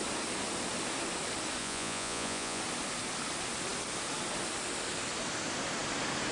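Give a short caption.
Steady rush of water splashing from a large fountain's jets, blended with passing city traffic.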